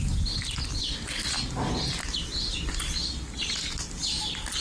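Small birds chirping: many short, high chirps scattered throughout, over a low rumble.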